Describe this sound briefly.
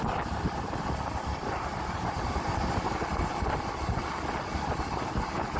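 Motorcycle running steadily along a road, engine and road noise together, with a few sharp knocks.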